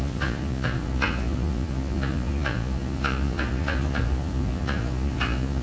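Mimio stylus tapping against a whiteboard as letters of a formula are written: a string of short, irregularly spaced clicks over a steady low room hum.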